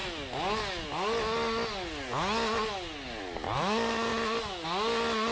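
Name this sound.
chainsaw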